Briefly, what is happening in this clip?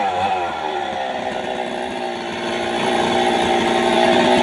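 Stihl MS 382 two-stroke chainsaw running steadily.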